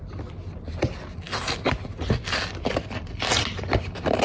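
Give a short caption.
Paperboard protein-powder box being handled and its sealed flap torn open: irregular crackles, tearing and scraping of cardboard.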